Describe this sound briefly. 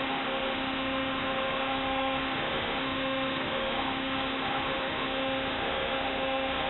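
Steady static hiss with a constant electrical hum, unchanging throughout. This is the empty audio channel of an analog FPV video link as recorded by the DVR, and it does not follow the quad's flight.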